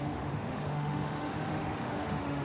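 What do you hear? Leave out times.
Fire engine's diesel engine driving past amid road traffic.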